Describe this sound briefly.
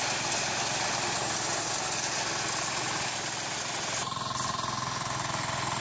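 Mini rubber-track combine harvester running while it cuts and threshes wheat: a loud, steady engine-driven machine noise.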